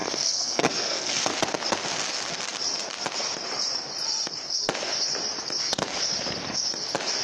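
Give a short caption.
Aerial fireworks bursting in a dense, continuous barrage of pops and crackles, with many sharp bangs throughout.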